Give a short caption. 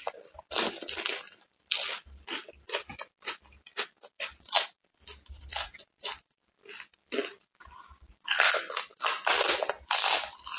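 Close-up crunching and chewing of pani puri: crisp hollow fried puri shells filled with spiced water cracking between the teeth. Several bursts of sharp crunches with quieter chewing between.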